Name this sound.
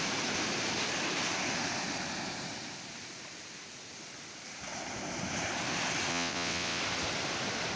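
ocean waves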